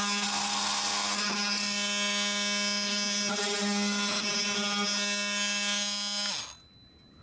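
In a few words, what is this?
oscillating multi-tool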